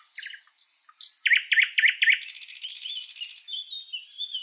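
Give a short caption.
Thrush nightingale (sprosser) singing.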